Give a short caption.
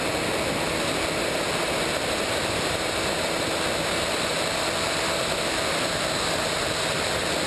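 Electric motor and propeller of a 3 m RC plane running steadily in cruise, heard from a camera on board, with a constant rush of wind over the airframe.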